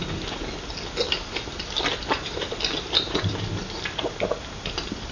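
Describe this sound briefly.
Close-miked chewing of a battered sweet and sour chicken ball.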